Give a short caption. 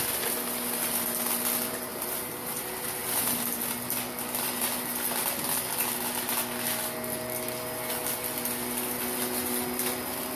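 Shark Navigator upright vacuum running on carpet, its motor whining at a steady pitch under a high rushing hiss. Irregular crunching and rattling come through as the brush roll sucks up fine gritty dirt and small debris.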